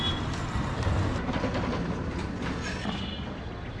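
A motor vehicle running on the street close by, a dense rumble that is loudest about a second in, with two brief high-pitched beeps, one near the start and one about three seconds in.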